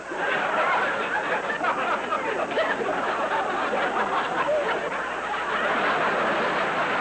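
Studio audience laughing and chuckling, a dense, steady crowd sound with a brief dip just after the start.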